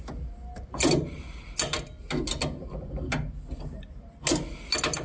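An adjustable spanner turning a pipe-piercing drain-off valve clamped on a full copper pipe, screwing its piercer into the pipe: about half a dozen sharp clicks and knocks of the spanner on the fitting, several close together near the end.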